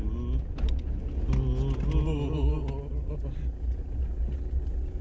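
Steady low rumble of a camper van's engine and tyres, heard from inside the cabin while driving on a rough, rocky road, with a few sharp knocks about half a second in.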